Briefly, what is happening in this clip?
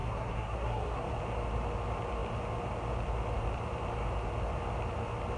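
A metal bow rake lightly scraping and scratching through loose topsoil over a steady background hum.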